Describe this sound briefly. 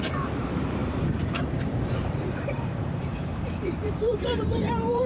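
Steady low rumble of a car idling, heard from inside the cabin while it waits at a drive-thru window.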